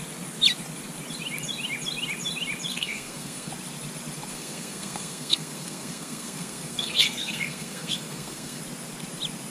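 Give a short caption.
Songbirds calling.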